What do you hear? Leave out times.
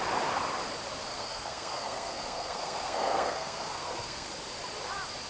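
Waves washing on the shore in slow, soft swells, under insects calling with one steady high trill.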